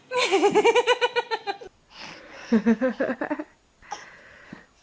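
High-pitched giggling laughter in a quick run of rhythmic 'ha-ha' pulses, followed about two seconds later by a second, lower-pitched burst of laughter.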